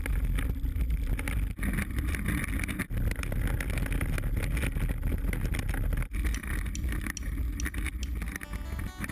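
Heavy wind buffeting on a moving camera's microphone, mixed with the rumble of kick-scooter wheels rolling over wet tarmac.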